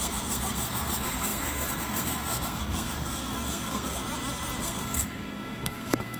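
CNC lathe axis drive motors moving the carriage and cross slide on a handwheel jog, a steady buzzing motor noise that stops about five seconds in, followed by a few faint clicks.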